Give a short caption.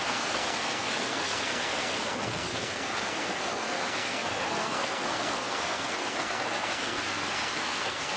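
A 250,000-piece string of firecrackers going off in one continuous, dense crackle of rapid small bangs, with no pause.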